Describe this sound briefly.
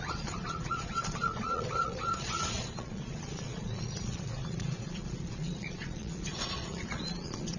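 Wings fluttering and feathers rustling as a young zebra dove chick begs and is crop-fed by a ring-necked dove, with scattered soft knocks and a steady low hum underneath.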